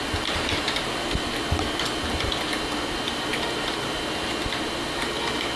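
Typing on a computer keyboard: irregular key clicks, a few a second.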